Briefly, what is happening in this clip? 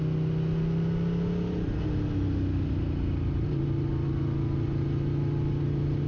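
Aprilia RSV4 Factory's V4 engine running on the move, holding steady revs for long stretches.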